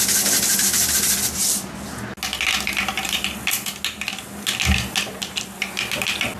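Mustard seeds sizzling in hot oil: a dense sizzle for about two seconds, then irregular sharp crackling pops as the seeds start to splutter.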